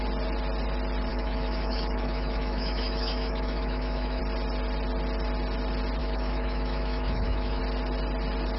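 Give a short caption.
Steady electrical mains hum with several constant tones over a low buzz.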